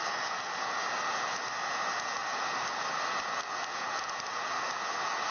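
Heat gun blowing steadily into a flour-sifter coffee roaster, with the beans crackling and snapping in many quick, irregular pops as the roast nears its end.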